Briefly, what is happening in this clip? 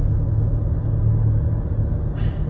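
Steady low hum of a car, heard from inside its cabin.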